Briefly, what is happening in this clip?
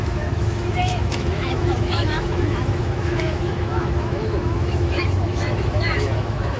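Busy street market ambience.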